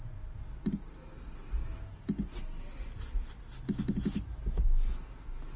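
Scattered clicks from a computer mouse, with a quick run of several clicks about three and a half seconds in.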